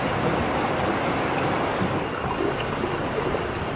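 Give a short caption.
Shallow jungle stream rushing over rocks and small rapids, a steady rush of water that shifts in loudness and tone at a few points.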